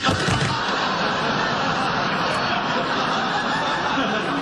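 Sitcom studio audience laughing, a steady wash of laughter that fades out near the end.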